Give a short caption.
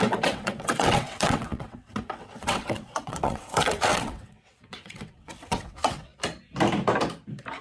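Scissors snipping and the clear plastic window and cardboard of a doll box crinkling and clattering as the box is cut open and handled, with knocks against the desk.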